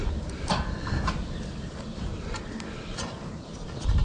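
Caulking gun being worked to lay sealant along metal-roof chimney flashing: a few scattered clicks from its trigger and ratchet, over a low rumble that grows louder near the end.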